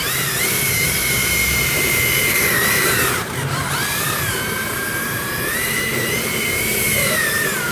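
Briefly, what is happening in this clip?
Electric motors of 1/10-scale MST FXX-D RWD drift cars whining, the pitch rising and falling again and again as the throttle is blipped and held through the drifts.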